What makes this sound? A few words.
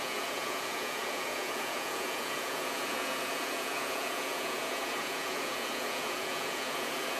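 hair dryer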